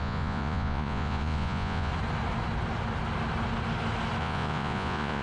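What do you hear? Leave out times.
Case IH Steiger Quadtrac four-track tractor's diesel engine running steadily under load while pulling a tillage implement through corn stubble: a constant low drone.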